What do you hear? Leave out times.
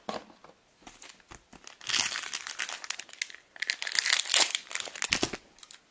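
Foil wrappers of Pokémon card booster packs crinkling as they are handled and torn open.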